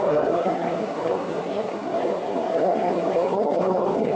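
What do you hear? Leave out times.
Rolling thunder over steady rain.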